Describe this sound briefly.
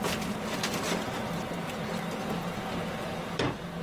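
A newly lit fire in a small wood-burning stove.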